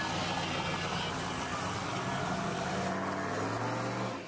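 Pickup truck engine idling with a deep, steady exhaust note, rising in pitch in a short rev near the end before cutting off abruptly.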